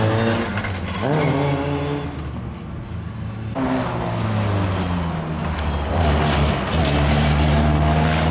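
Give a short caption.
Formula 4 single-seater racing car engine accelerating on track, its pitch rising.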